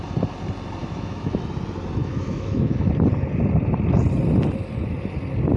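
The four-cylinder diesel engine of a JCB 3DX backhoe loader working at a distance, heard through a gusty rumble of wind on the microphone that swells and fades.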